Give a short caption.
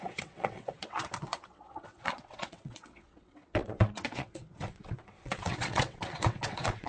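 Escarole leaves being rinsed in a plastic salad spinner basket in a sink, water splashing and leaves and plastic rustling and clattering.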